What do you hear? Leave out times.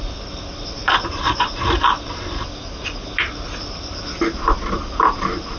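Small spokeshave shaving the bowl of a wooden spatula.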